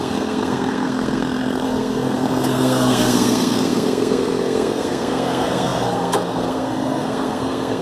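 A vehicle engine running steadily amid street traffic noise, with a single sharp click about six seconds in.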